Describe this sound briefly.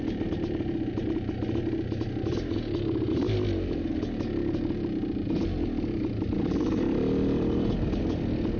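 Dirt bike engine running hard on a trail ride, its revs rising and falling as the rider throttles on and off. Frequent short knocks and rattles come from the bike over the rough, rocky track.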